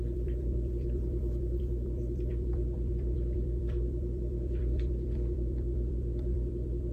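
Room tone: a steady low hum with one constant tone in it, and a few faint, brief ticks over it.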